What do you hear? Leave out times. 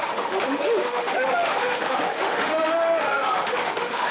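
A crowd of many people shouting and calling out at once over a constant outdoor crowd noise.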